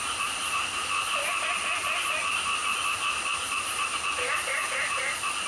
中路坑溪, 桃米里 Puli Township - Stream and Frog Sound
Stream, Frog Sound, late at night
Zoom H2n MS+XY